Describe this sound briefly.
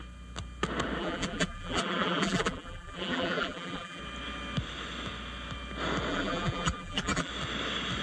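Radio static between transmissions.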